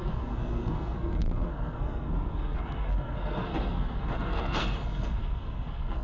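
Steady road and engine noise of a moving car, heard from inside the cabin through a dashcam, with a brief sharp noise about four and a half seconds in.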